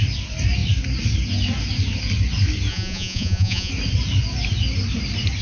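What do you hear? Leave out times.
Chickens clucking, with many short high chirps throughout and a steady low rumble underneath.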